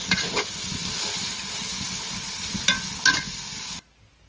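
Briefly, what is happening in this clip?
Split firewood burning in a clay stove, crackling with many sharp pops over a steady hiss.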